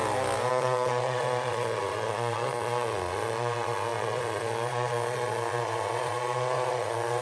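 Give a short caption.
McCulloch 797 chainsaw cutting through a large log at high revs.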